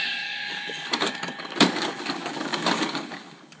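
A stainless steel pail knocks and rings, several clear tones fading over about a second and a half, while charcoal briquettes are tipped out around the outer ring of an Orion cooker, clattering in scattered clicks and knocks.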